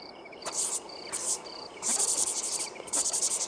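Crickets chirping: short, evenly spaced high chirps about twice a second, with longer, louder rasping insect calls coming and going among them.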